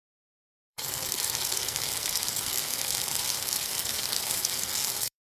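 Potato chips sizzling in a deep fryer: a steady hiss that starts abruptly about half a second in and cuts off suddenly near the end.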